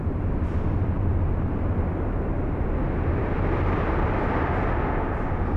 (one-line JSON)
{"title": "Namur, Belgique - The viaduct", "date": "2016-04-19 07:15:00", "description": "This viaduct is one of the more important road equipment in all Belgium. It's an enormous metallic viaduct on an highway crossing the Mass / Meuse river. All internal structure is hollowed.\nThis recording is made inside the box girder bridge. Trucks make everything terribly vibrate, and all duckboard is slowly jumping. It makes this parasite bling-bling sound, but that's normal, as it's a segmental bridge. Swings are huge !", "latitude": "50.47", "longitude": "4.92", "altitude": "73", "timezone": "Europe/Brussels"}